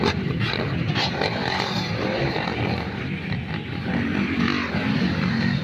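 Several motocross dirt-bike engines running as the bikes race along a dirt track.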